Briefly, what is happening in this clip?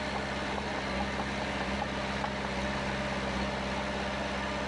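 Diesel engine of heavy earthmoving equipment running steadily at an even speed, with no revving.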